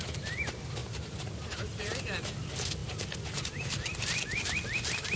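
A small songbird chirping, with a few rising-and-falling notes at first and a quick run of them in the second half. Under the chirps come the hoofbeats of a horse trotting on sand, with clicks that grow more frequent towards the end.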